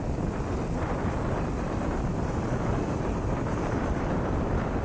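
Wind buffeting the microphone over the steady rumble of a vehicle driving along the road.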